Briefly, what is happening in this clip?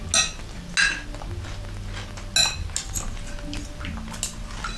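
Forks and spoons clinking against plates as several people eat, in irregular sharp clinks.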